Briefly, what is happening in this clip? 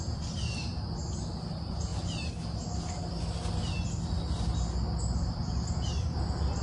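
Morning woodland ambience.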